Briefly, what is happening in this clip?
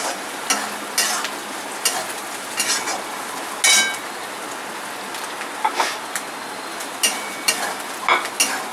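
Spatula scraping and knocking against a metal kadhai while an onion masala is stirred, over a steady low sizzle of frying in oil. Irregular clicks and scrapes run throughout.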